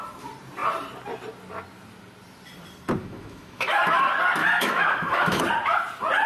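Miniature pinscher puppies yipping and whimpering while held, mixed with handling knocks on the phone; a single thump about three seconds in, with the yipping busiest after it.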